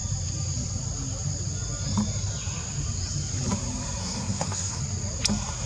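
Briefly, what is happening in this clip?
Forest ambience: insects droning steadily at a high pitch over a low rumble.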